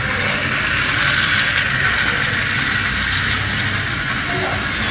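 Small DC motors and plastic gear train of a toy RC car chassis whirring steadily as the car drives across a hard floor.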